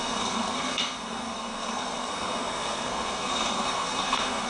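Steady background hiss with one sharp click about a second in and a fainter click near the end, from gear being handled by hand.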